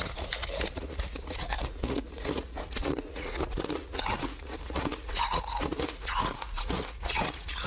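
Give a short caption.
Crunching of compacted shaved ice as a person bites into a block and chews it, a dense run of rapid crackles close to the microphone. A steady low hum runs underneath.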